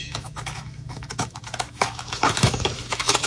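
Crinkle of a plastic blister pack at the start, then scattered small clicks and taps as the speed trigger and small gearbox parts are handled, with one sharper click about two seconds in.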